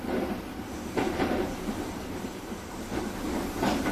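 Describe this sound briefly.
Kintetsu Urban Liner Plus (21000-series) express train running, heard from inside the driver's cab: a steady rumble of wheels on rail. Several sharp clacks come at uneven intervals as the wheels cross track joints.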